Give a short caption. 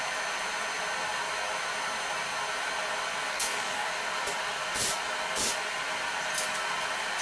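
Arc welding on the steel steering-column joint: a steady, loud hissing buzz with a few short sharp clicks.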